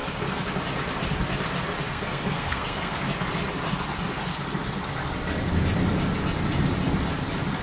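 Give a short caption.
Heavy rain pouring steadily during a thunderstorm, as a continuous hiss.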